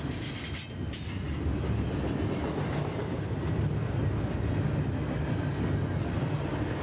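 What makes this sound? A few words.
freight train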